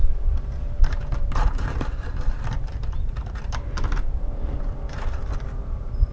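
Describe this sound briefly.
Screwdriver probing and stirring foam in gasoline in a plastic tub: irregular light clicks and taps of the steel shaft against the tub's plastic.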